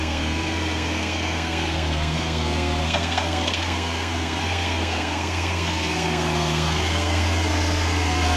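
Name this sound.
backhoe loader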